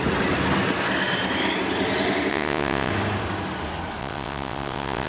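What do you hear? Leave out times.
Diesel locomotives idling in a shop yard: a steady engine rumble.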